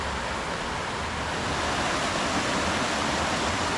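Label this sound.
creek rapid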